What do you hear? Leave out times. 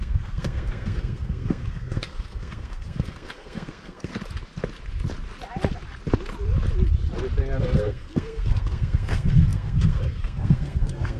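Footsteps of hikers walking on sandstone slickrock, a string of irregular light scuffs and taps, over a low rumble of wind on the microphone.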